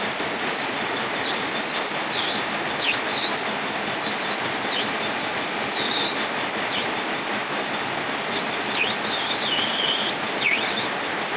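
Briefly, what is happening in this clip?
A lathe running while the cutting tool turns a grooved solid PVC cylinder, a steady machining noise.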